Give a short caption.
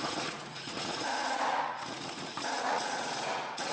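Impact wrench hammering as it runs down and tightens the rear suspension link bolts at the knuckle. It comes in several bursts.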